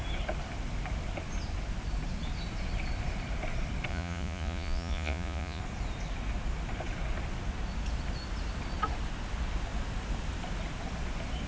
미조항 대왕태나무 2번 방문 Giant bamboo 2nd visit
미조항 대왕태나무 2번 방문_Giant bamboo 2nd visit